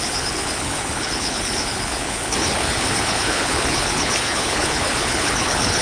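Insects chirping in short, rapid high-pitched trains about a second long, repeating with gaps over a steady rushing background noise.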